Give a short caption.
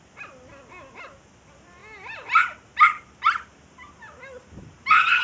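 Small puppy whining in a quick series of short, high, wavering cries.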